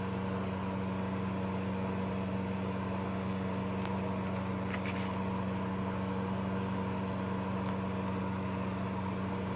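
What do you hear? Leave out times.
A steady hum from a motor or electrical appliance, holding the same pitch throughout, with a few faint rustles and ticks of paper pages being turned.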